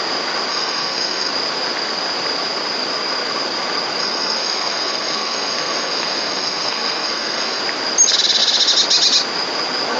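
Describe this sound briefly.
Steady high-pitched insect chorus trilling continuously.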